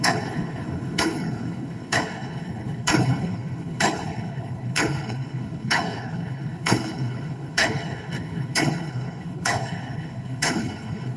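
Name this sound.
ticking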